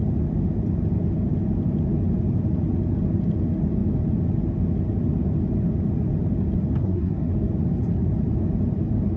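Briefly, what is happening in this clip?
Steady, loud low rumble of a Boeing 737-800's CFM56-7B turbofan engines and rushing air, heard inside the passenger cabin.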